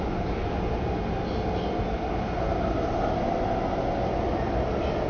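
Interior running noise of an MTR IKK-Train (SP1900 electric multiple unit) at speed: a steady low rumble of wheels on rail, with a continuous hum from the running gear.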